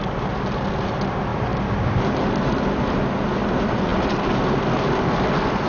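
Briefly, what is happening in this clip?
Hurricane wind and rain battering a moving car, heard from inside the cabin over the engine's steady hum.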